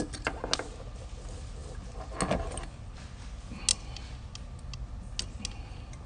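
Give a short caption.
Small hand tools being picked up and put down on a silicone work mat during clean-up: scattered light clicks and clinks, a few sharper knocks among them, over a low steady hum.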